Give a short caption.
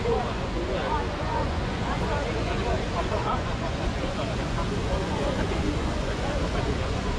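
Busy street ambience: indistinct voices of people talking nearby over a steady low rumble of city traffic.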